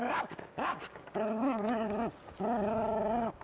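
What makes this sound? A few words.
dog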